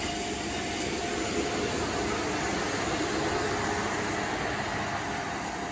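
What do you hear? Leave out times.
DT668 steam locomotive's train (locomotive, tender and coaches) rolling slowly past.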